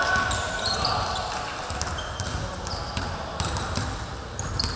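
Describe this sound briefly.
Several basketballs bouncing on a hardwood gym floor in a continuous, irregular patter of dull thuds, with players' voices calling out now and then.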